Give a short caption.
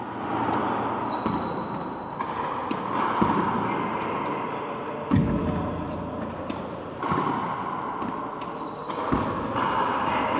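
Frontenis rally: the small rubber ball smacking off strung racquets and the frontón wall again and again, each hit echoing through the large indoor hall. Short high squeaks of shoes on the court floor come between hits.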